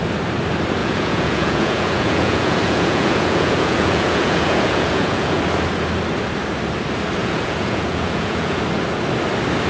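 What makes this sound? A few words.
sea wind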